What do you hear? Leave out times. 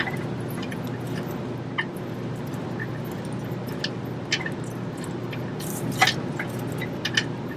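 Scattered light metallic clicks and ticks of a diesel truck's NOx sensor being unscrewed by hand from its threaded boss in the exhaust.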